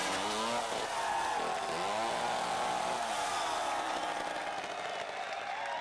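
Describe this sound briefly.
An unconverted two-stroke chainsaw running on hemp fuel, revved up and down over and over, its pitch rising and falling.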